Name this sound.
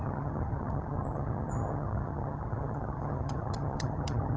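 bird pecking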